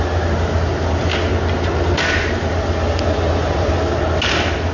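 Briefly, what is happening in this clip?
Window air conditioner, freshly cleaned and serviced, running with a steady hum and working normally. A few sharp knocks sound over it.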